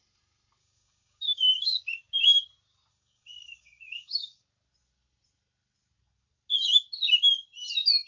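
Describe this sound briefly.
Caged anis macan thrush singing.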